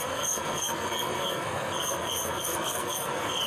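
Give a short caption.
Electric nail drill (e-file) running steadily with its bit grinding down a thick layer of gel polish on a fingernail. A constant whine carries a fast, regular scratching as the bit passes over the nail.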